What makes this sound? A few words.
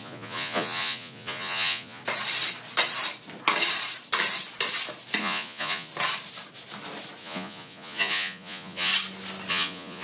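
scraping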